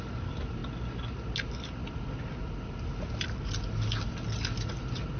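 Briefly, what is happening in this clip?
A person chewing and biting battered fried fish, with scattered faint crunches and clicks, over a low steady hum.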